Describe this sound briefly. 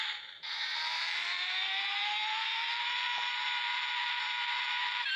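Battery toy racing car running, its sound mostly high.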